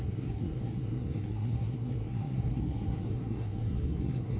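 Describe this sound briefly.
Rolls-Royce Trent XWB turbofans of an Airbus A350, heard from the cabin over the wing while climbing after a full-power take-off: a loud, steady drone with a low hum and several engine tones.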